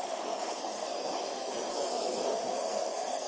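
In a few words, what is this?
model jet turbine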